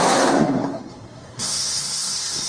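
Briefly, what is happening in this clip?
Small hybrid rocket engine in a failed test firing.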